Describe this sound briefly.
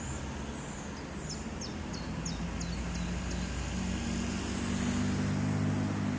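City bus approaching.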